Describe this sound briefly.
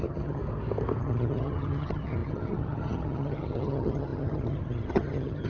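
Skateboard wheels rolling and carving on a concrete bowl, a steady low rumble broken by a few sharp clacks of the board.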